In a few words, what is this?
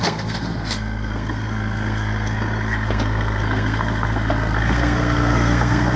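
engine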